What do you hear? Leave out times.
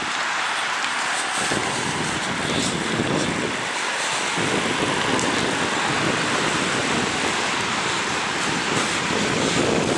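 Steady rushing noise of a bicycle being ridden along an asphalt bike path: wind on the microphone and the rumble of the tyres.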